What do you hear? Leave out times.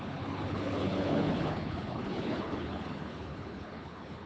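A motor vehicle passing by.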